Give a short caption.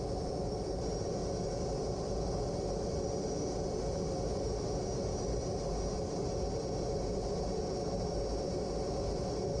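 Steady in-cockpit noise of an Aero L-39 Albatros jet trainer in flight: its jet engine running at a constant setting together with rushing airflow, with a thin high whine that wavers slightly in pitch.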